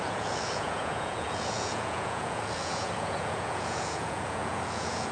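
Steady outdoor background hiss with a faint high-pitched chirp repeating about once a second.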